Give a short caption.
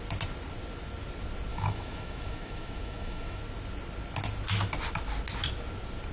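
Computer keyboard and mouse clicks, scattered and irregular.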